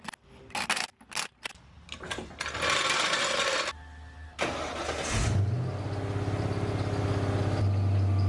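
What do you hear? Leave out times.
A run of irregular clicks and knocks while a truck wheel is fitted back on its hub.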